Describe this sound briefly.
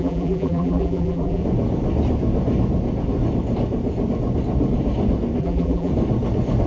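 BR Standard Class 9F 2-10-0 steam locomotive on the move, heard from its cab: a steady, loud rumble and rattle of the engine and its wheels on the rails.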